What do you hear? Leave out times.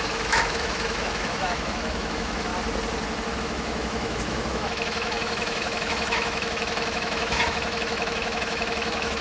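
Fire truck engine idling steadily.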